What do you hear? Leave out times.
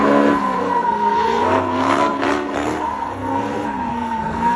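Dodge Charger doing donuts: the engine revs up and down over and over while the rear tyres squeal steadily against the pavement.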